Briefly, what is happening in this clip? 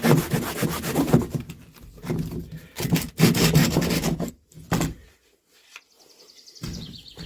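Folding hand saw cutting through a birch log with quick back-and-forth rasping strokes. The strokes come in several bouts.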